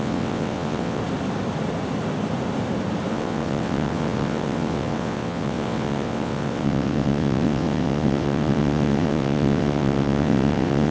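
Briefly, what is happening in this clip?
Stream water rushing through a deep, narrow rock gorge.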